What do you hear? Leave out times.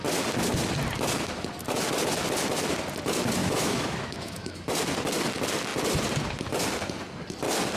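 Aerial fireworks display: shells bursting one after another with dense, rapid crackling, nearly continuous.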